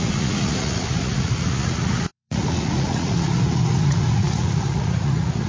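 Steady hum of a running vehicle engine, a little louder about halfway through, cutting out completely for a moment about two seconds in.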